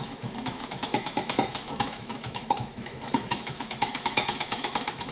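Wire balloon whisk stirring thick homemade cream in a glass measuring jug, its wires clicking rapidly and unevenly against the glass.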